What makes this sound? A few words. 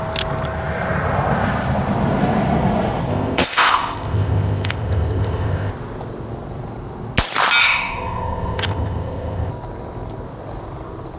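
revolver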